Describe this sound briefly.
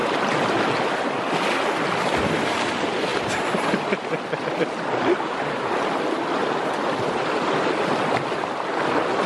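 Fast-flowing creek rushing past in a steady, loud hiss of turbulent water.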